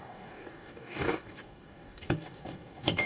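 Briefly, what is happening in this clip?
A metal fork and knife clicking and scraping against a plate as a fried egg is cut: a few faint, scattered clinks and scrapes.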